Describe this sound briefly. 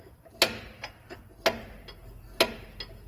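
A ratchet wrench turning a nut at the lower mount of a truck's air suspension bag.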